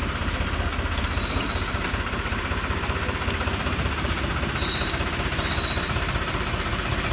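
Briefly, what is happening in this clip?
Tractor engine running steadily at low speed as it pulls a loaded trailer, a continuous low engine drone.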